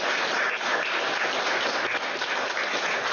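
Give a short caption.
A lecture audience applauding, loud and dense, at the close of a talk.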